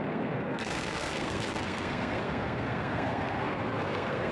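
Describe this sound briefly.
Explosive demolition of a gas storage tower.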